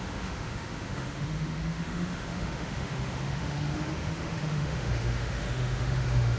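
A vehicle engine's low hum over a steady rumble, its pitch stepping slightly lower and growing a little louder toward the end.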